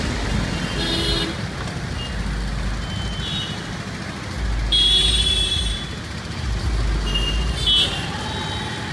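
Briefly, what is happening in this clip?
Dense city traffic at an intersection: a steady low rumble of idling and moving engines, with many short horn toots from the surrounding vehicles.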